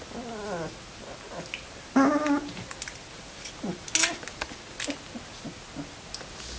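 Twelve-day-old Alaskan Malamute puppies whimpering and squeaking. There is a wavering whine near the start and a louder whine about two seconds in, then short high squeaks around four seconds, with soft little clicks between.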